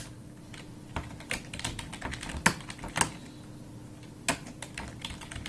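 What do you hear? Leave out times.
Typing on a computer keyboard.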